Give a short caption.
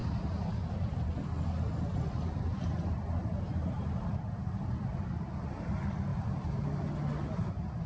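Union Pacific diesel locomotive running as it creeps past at close range: a loud, steady low rumble.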